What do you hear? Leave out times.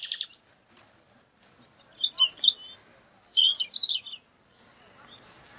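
Small birds singing.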